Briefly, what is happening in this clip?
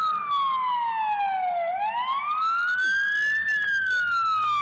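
Fire engine's siren wailing.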